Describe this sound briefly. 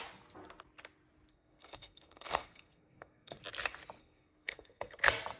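A metal fork and a silicone spatula scraping and knocking against a nonstick pan while breaking up soaked noodle blocks in cheese sauce. About a dozen sharp scrapes come in quick, irregular succession.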